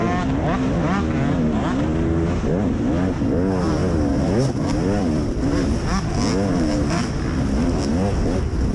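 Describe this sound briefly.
Motocross dirt bike engines racing, revving up and down again and again as the riders accelerate and back off.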